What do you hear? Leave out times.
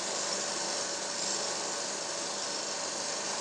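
A steady mechanical whirr and hiss with a faint steady hum, like a small motor running.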